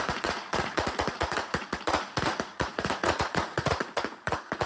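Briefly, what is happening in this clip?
Fireworks crackling.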